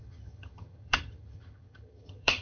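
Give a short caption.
Scattered light clicks and taps of a plastic electric-blanket controller housing and its circuit board being handled, opened and set down on a workbench.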